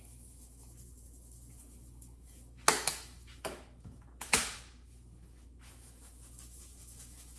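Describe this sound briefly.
Seasoning shakers handled and shaken over pork chops in a stainless steel sink.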